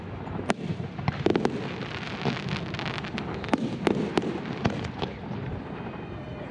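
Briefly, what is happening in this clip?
Aerial fireworks shells bursting in a steady barrage.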